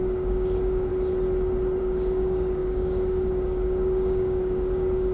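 A steady pure tone held at one unchanging pitch, over faint low background noise.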